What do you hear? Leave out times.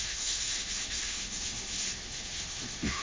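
Steady hiss and low rumble of background noise inside a stopped car's cabin.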